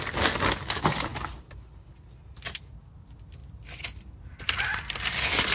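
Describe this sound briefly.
Rustling and crinkling of paper, plastic and foil debris being disturbed, in two spells.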